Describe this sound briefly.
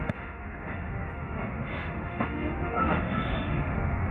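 Passenger train coach running along the track, heard from its open doorway: a steady rumble and clatter of wheels on rail.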